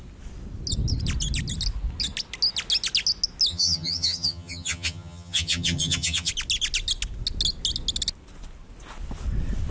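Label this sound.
bird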